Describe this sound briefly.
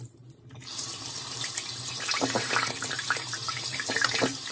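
Tap water running into a sink as a makeup brush is rinsed under it, with scattered splashes and drips.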